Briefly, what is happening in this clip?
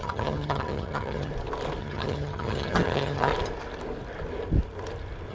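Wind buffeting the microphone over the steady rumble of a gravel bike rolling on a gravel road, with a few sharp knocks.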